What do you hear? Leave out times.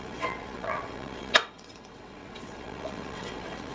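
Metal clinks and clicks of a hand tool as a small riding-mower engine is turned over by hand from underneath.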